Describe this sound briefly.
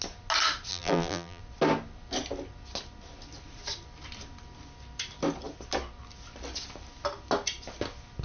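Hand-tool work on a MerCruiser 383 Mag Stroker's exhaust elbow: irregular metallic clicks and clatter as its sensor wire is unplugged and the elbow is unbolted and lifted off.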